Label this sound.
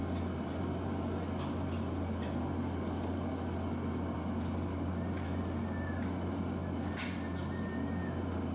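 wok burner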